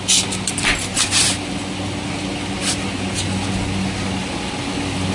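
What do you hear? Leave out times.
Shoes being handled and set down on the shelves of a fabric-covered shoe rack.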